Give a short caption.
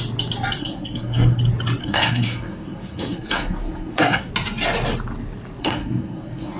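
Metal ladle stirring soup in an aluminium pan, with irregular clinks, knocks and scrapes against the pan's side and bottom.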